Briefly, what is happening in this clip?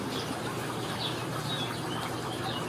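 Steady rushing background noise with a low hum underneath.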